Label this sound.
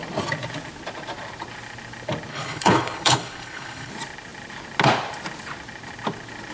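disc printer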